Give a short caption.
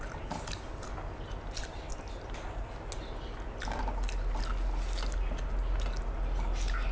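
Close-up chewing and biting sounds of someone eating a rice meal, with irregular wet clicks and smacks.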